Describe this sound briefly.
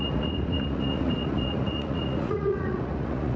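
City bus running in street traffic: a 2006 New Flyer D40LFR with a Cummins ISM diesel engine and Voith automatic transmission.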